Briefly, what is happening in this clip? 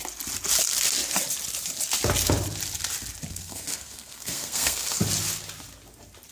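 Hands opening a cardboard shipping box: tearing and crinkling of the packaging and bubble wrap, with a few sharp knocks as the box is handled.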